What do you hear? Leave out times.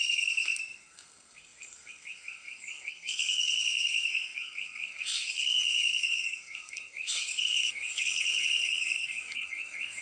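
A bird calling over and over.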